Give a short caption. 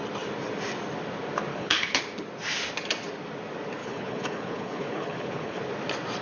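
Walnut game-box pieces being set and pressed into an MDF holding fixture by hand.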